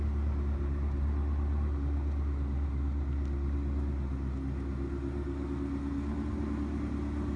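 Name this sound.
car engine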